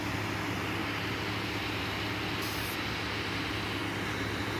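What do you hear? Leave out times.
Diesel engine of a vibroseis truck running steadily at a constant speed.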